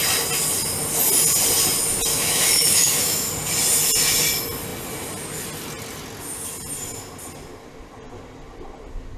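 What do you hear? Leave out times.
A GB Railfreight Class 66 diesel locomotive passes.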